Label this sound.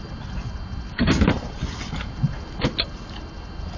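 animal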